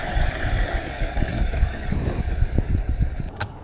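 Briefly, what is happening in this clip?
An engine running steadily with wind buffeting the microphone.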